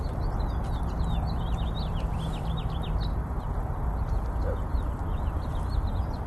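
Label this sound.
bird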